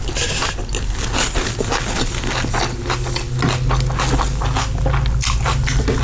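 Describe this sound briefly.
Close-up crunching and chewing of crispy rice pancake (bánh xèo) wrapped with fresh vegetables, many sharp crisp crunches in an irregular run.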